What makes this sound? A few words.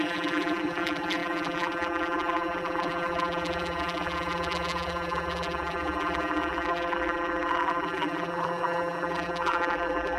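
motorcycle engine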